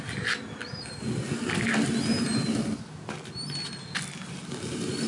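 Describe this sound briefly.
Plastic leaf rake scratching and swishing through lawn grass in a series of short strokes.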